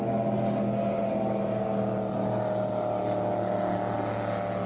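Waterski racing powerboat engines running flat out, a steady drone whose pitch falls slowly as the boats pass.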